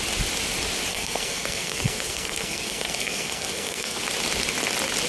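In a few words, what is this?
rain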